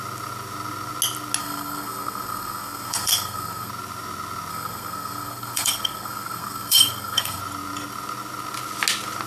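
Metal spoon clinking against a ceramic bowl while stirring cooked rice: about nine scattered sharp clinks, the loudest about six and a half seconds in.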